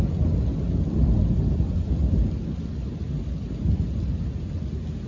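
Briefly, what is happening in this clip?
Thunder.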